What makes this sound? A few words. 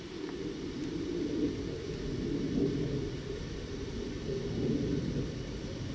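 heavy equipment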